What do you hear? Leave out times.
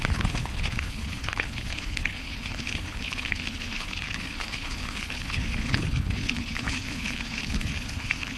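Bicycle riding over a rough path: a continuous crackle of tyres on loose grit, with wind rumbling on the microphone.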